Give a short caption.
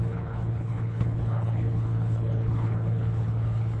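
A steady low mechanical hum, like an engine or motor running at constant speed, with several pitched tones that do not change.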